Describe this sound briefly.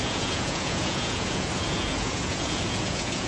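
Heavy rain falling steadily, mixed with the rush of floodwater pouring down a flooded street.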